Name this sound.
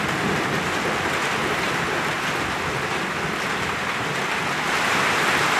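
thunderstorm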